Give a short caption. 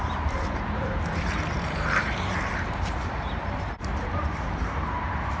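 A dog growling and barking as it grabs and wrestles a fake dog, over a steady background rumble.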